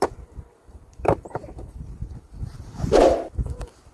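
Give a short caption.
Scattered knocks and scuffs of feet and stones on loose rocky ground.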